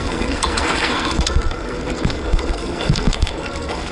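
Cream sauce bubbling in a hot stainless steel skillet, with a spatula knocking and scraping against the pan in a quick run of sharp taps from about one and a half seconds in.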